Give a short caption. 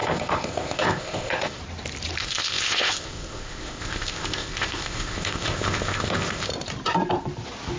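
A chef's knife slicing through a rolled omelette onto a wooden cutting board, three crisp cuts.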